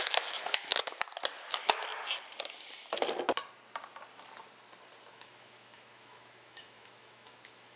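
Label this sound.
handling noise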